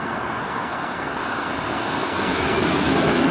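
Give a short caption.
Adelaide Metro 4000 class electric train running through the station without stopping.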